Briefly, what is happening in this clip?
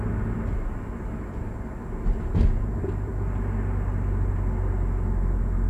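Engine and road noise inside a Hyundai Avante AD (Elantra) cabin in slow traffic: a steady low rumble.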